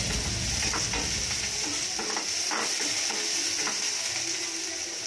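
Food sizzling in a metal wok over a gas burner as it is stirred, with the utensil scraping and clicking against the pan a few times.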